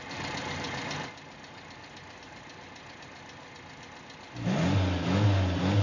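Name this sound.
car engine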